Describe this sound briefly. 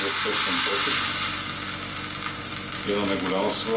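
Audio-mode output of an ST-400 Cayman nonlinear junction detector.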